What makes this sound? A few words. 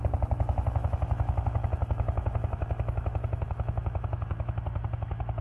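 helicopter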